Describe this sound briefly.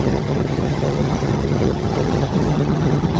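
Passenger train running on the rails, heard from aboard, with a steady rumble and clatter of the wheels.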